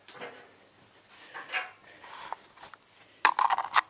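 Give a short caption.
Irregular clicks, taps and rubbing of objects being handled close to the microphone.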